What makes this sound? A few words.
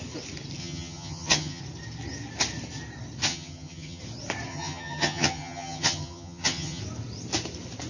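leaf litter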